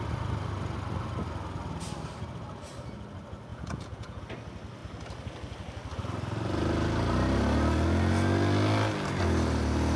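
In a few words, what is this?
motorcycle engine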